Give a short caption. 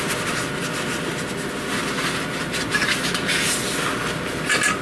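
Paper towel rustling softly as a gloved hand blots the resin printer's vat dry.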